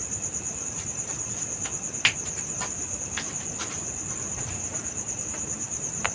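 Insect trilling steadily, a continuous high-pitched pulsing, with two faint clicks about two seconds in and near the end.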